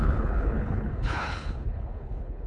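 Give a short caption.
A person breathing hard.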